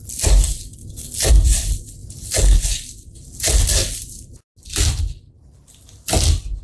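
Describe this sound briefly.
Kitchen knife slicing a rolled stack of shiso leaves on a wooden cutting board.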